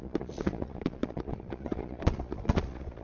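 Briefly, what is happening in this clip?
Fireworks display.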